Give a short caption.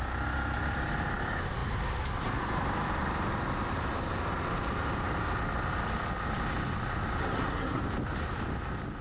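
Motorcycle engine running while riding, its note slowly rising and falling with the throttle, under a heavy rumble of wind on the microphone.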